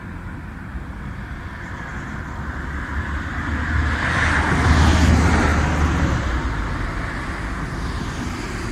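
A car driving past on a road: tyre and engine noise rises to a peak about halfway through, then fades, with a smaller swell near the end.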